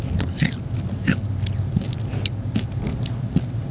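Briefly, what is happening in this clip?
About half a dozen Nerds candies being chewed close to a microphone.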